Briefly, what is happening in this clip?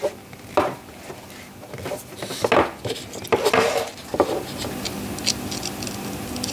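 Close handling sounds of wiring work on a small FPV quadcopter frame.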